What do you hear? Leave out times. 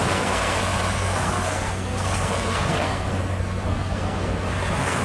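Small waves washing up onto a sandy beach.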